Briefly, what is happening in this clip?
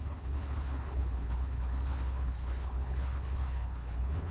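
Holden VZ SS ute's V8 running at idle just after starting, a steady low rumble.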